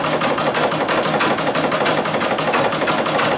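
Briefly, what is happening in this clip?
Black domestic sewing machine stitching cloth.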